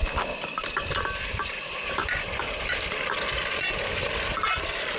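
Chicken curry frying in a pan as it is stirred: a spoon scraping and knocking against the pan at an irregular pace, several times a second, over a steady sizzle.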